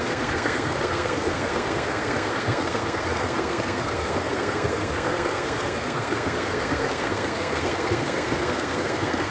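Stream water flowing, a steady, even rush of running water.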